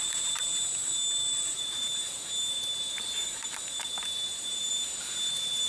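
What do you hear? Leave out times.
Steady high-pitched insect drone over an outdoor hiss, with a few sharp clicks.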